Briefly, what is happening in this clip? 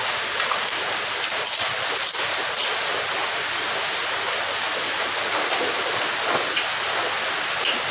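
Steady hiss of falling rain.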